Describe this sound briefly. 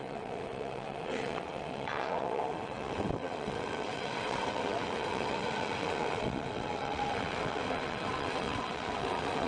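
Berlin S-Bahn electric train in motion close by: the electric traction drive whines with several steady tones that drift slowly in pitch, over the rumble of wheels on the track.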